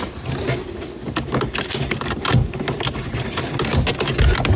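Irregular small plastic clicks and taps from hands unplugging ribbon connectors and handling the wiring at the back of a car's instrument cluster, with one sharper click about two seconds in.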